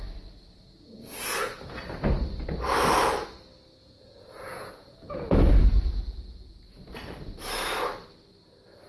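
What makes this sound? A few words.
barbell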